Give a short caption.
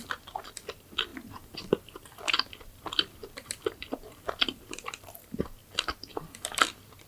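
Close-miked biting and chewing of crisp McDonald's sweets: many sharp, irregular crunches and chewing clicks.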